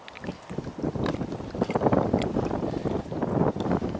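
Wind buffeting the microphone, a rough gusting rumble that swells after about a second, with a few faint clicks.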